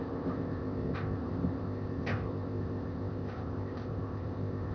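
Steady background hum and hiss with a faint steady tone, broken by a few soft clicks about a second apart.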